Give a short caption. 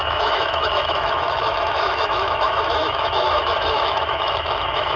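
Steady static hiss from a Motorola handheld two-way radio's speaker.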